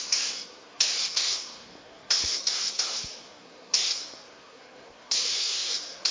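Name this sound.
spray gun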